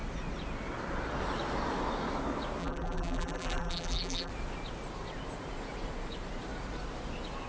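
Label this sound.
ambience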